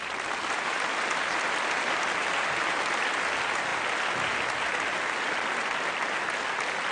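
A crowd applauding, many hands clapping in a dense, steady patter that dies down near the end.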